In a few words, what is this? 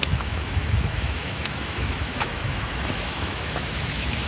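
footsteps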